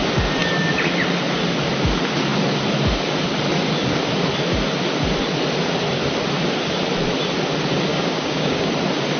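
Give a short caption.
Steady outdoor background hiss of open water and woods.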